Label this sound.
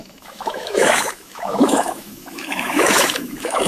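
water splashing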